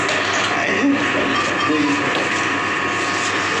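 Indistinct murmured talk among several people in a small room, low and broken, over a steady background hum.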